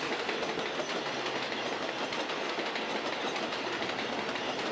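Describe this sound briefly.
New York City Subway R188 train running at speed through an elevated station on steel structure.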